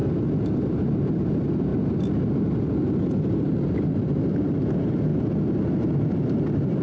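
Steady cabin roar of a Boeing 737-700 in flight, heard from a window seat: its CFM56 engines and the airflow along the fuselage make a loud, even rumble that does not change.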